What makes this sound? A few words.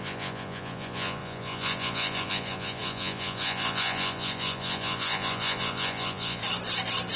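hand file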